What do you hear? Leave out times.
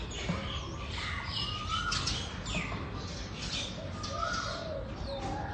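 Wild birds calling and chirping in many short, overlapping calls.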